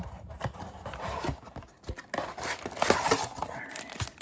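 Foil trading-card packs being pulled out of a cardboard blaster box: the wrappers rustle and crinkle, with irregular light taps and clicks.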